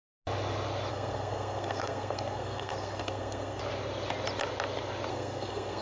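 Outdoor background noise with a steady low hum and a few scattered sharp clicks, starting after a brief silence.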